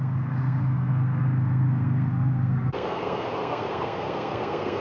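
A low engine drone that grows louder, cut off suddenly about three seconds in by a steady, loud rushing noise.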